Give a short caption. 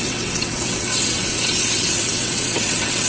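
Chopped garlic dropped into hot pork lard, sizzling as it starts to fry.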